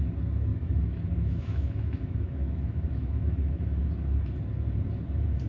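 Steady low background rumble with a couple of faint light ticks.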